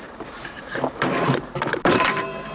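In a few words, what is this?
clock gong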